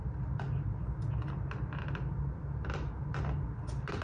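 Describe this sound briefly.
Irregular light clicks and crinkles of plastic takeout containers and sauce cups being handled, over a low steady hum.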